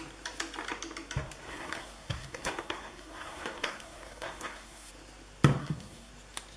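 Sheets of paper handled on a tabletop: rustling, sliding and small taps as one sheet is tucked under another and pressed flat, with two soft thumps and one sharper knock about five and a half seconds in.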